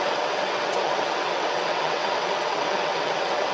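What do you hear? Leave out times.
CC 203 diesel-electric locomotive standing still with its engine idling, a loud, steady, fan-like rushing hum with a faint high whine over it.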